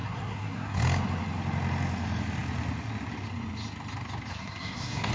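Mahindra 575 tractor's diesel engine running steadily, a low hum, with two short rushes of noise about a second in and near the end.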